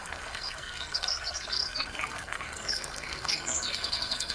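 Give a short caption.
Small songbirds singing in quick, high-pitched chirps and trills that come in irregular bursts, over the steady rush of a small stream.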